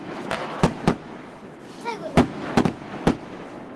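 Firework shells bursting overhead: a quick, uneven series of about seven sharp bangs.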